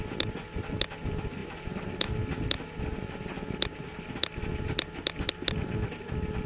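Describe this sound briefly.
Computer mouse clicking: about a dozen sharp clicks at uneven intervals, some in quick pairs, over a low background rumble and a faint steady hum.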